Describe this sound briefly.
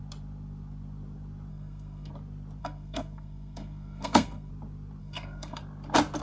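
Clicks and knocks from a Philips record player's tonearm and cartridge being handled, over a steady low electrical hum from the switched-on player. The clicks are scattered.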